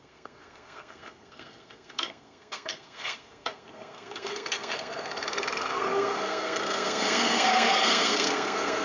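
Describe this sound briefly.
Skew chisel slicing thin end-grain shavings from a spinning fresh green applewood branch on a wood lathe.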